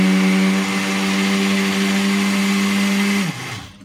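A 500-watt countertop blender motor running steadily, blending a frozen-fruit smoothie in a glass jug. It is switched off about three and a half seconds in and winds down to a stop.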